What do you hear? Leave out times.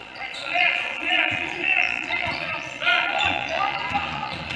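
A basketball dribbling and bouncing on a hardwood gym floor, with indistinct shouts and chatter from players and spectators echoing in the gym.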